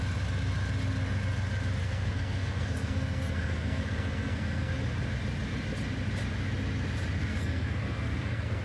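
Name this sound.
passenger train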